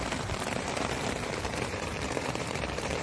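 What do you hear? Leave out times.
Steady rain falling on the ground and on a wet wooden boardwalk deck.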